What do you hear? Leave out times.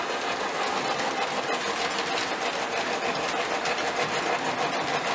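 O-gauge model trains running on O27 tubular track: a steady whir of the electric locomotive motors with the rattle of metal wheels on the rails.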